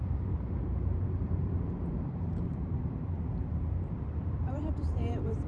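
Steady low rumble of road traffic. A woman's voice starts near the end.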